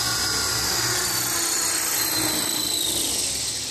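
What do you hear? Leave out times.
Electric radio-controlled helicopter (Esky Belt CP with Align carbon main blades) in flight: the high whine of its motor and belt-driven rotor over the whir of the blades.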